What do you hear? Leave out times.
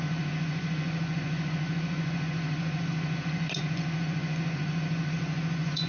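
A steady low hum.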